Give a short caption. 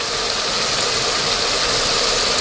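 Sliced onions sizzling in hot oil in a metal kadai, with a metal spatula scraping and clinking against the pan as they are stirred.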